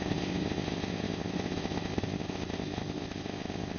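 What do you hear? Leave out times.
Husqvarna 550 XP Mark II two-stroke chainsaw running continuously at high revs, its pitch dipping and recovering again and again as it works through wood.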